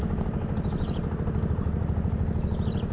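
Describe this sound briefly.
Hangkai 12 hp outboard motor running steadily and pushing an inflatable boat along.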